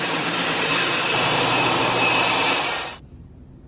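Table saw ripping a thin layer off a block of hardwood turning stock to give it a flat face, a loud, steady cutting noise that cuts off suddenly about three seconds in.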